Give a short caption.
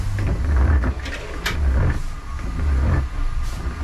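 Class 144 Pacer diesel railcar heard from its cab as it pulls away.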